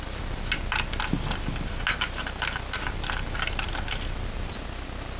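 Precision screwdriver unscrewing a small screw from a plastic candle module and circuit board: faint, irregular clicks and light scrapes of the tip in the screw head and of fingers on the plastic, with one sharper click about two seconds in.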